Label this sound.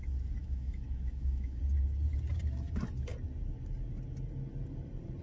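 car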